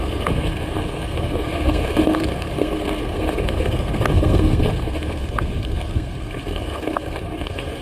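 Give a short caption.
Mountain bike riding down a dirt and rock singletrack: steady tyre noise on dirt and loose stones with frequent sharp rattles and knocks from the bike.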